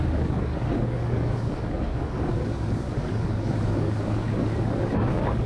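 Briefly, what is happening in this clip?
A vehicle on the move: a steady low engine drone under road and wind rumble.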